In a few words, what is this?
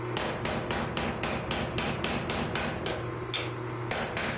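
power hammer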